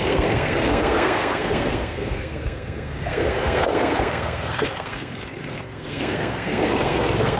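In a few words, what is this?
waves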